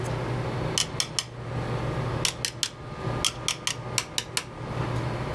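Leaves of 1911 three-finger flat sear springs flicked by the fingers, snapping back with about a dozen sharp metallic clicks in three quick runs: three, three, then six.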